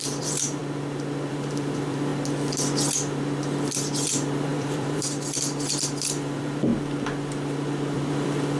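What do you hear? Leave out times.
Cleaning rod pushing a dry cloth patch through the chambers of a revolver cylinder.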